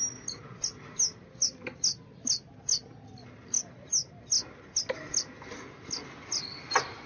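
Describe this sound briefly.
Plantain squirrel (bajing kelapa) in heat giving its mating call.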